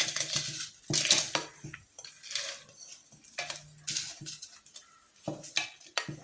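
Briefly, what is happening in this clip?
A broad flat blade scraping a roasted grated-coconut, red-chilli and shallot mixture out of a frying pan into a steel mixer-grinder jar: irregular short scrapes and taps of the blade on the pan, with pauses between them.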